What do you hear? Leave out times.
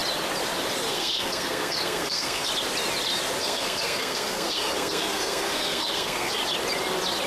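Outdoor field ambience: birds chirping and calling throughout, with lower wavering sounds that may be calls or insect buzz, and bees buzzing among the flowers.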